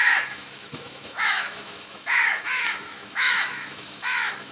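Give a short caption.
A flock of house crows cawing.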